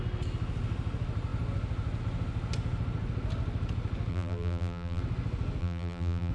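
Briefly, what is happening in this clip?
Motorcycle and scooter engines idling steadily in a fuel-pump queue.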